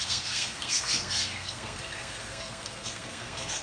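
Pizza rolls deep-frying in hot oil: an irregular crackling sizzle.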